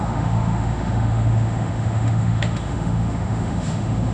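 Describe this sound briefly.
Outdoor ambience: wind rumbling on the microphone under a steady low hum, with a few faint ticks and faint bird-like chirps.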